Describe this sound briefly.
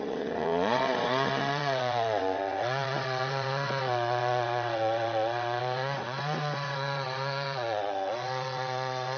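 Two-stroke petrol chainsaw running at high revs as it cuts through a felled tree trunk.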